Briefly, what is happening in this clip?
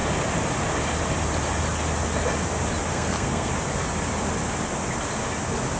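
Low rumble of a container freight train dying away in the distance after it has passed, settling into a steady outdoor background hum and hiss.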